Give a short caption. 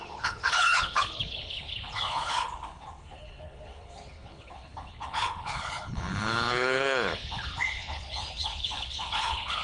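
Cows mooing in several long, rising-and-falling calls, with chickens clucking between them.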